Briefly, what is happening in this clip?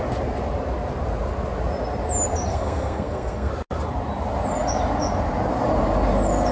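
Steady low outdoor rumble.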